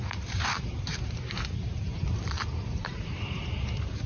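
A few short rustles and clicks over a low steady rumble, the loudest cluster a little under a second in: handling noise from a handheld camera moving close among rose bushes.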